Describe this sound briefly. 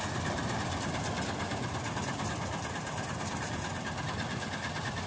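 Gurdial 651 combine harvester's diesel engine and threshing machinery running in a loud, steady din while cutting soybean.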